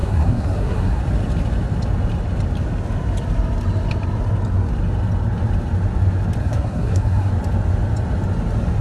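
Inside a moving car's cabin: the steady low rumble of the car driving along the road, engine and tyre noise with no change in pace.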